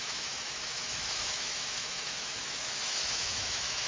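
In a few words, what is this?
frying pan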